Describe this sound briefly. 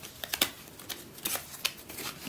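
Small cardboard puzzle box being opened by hand.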